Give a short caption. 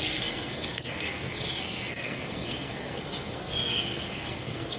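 Songbirds singing and calling outdoors.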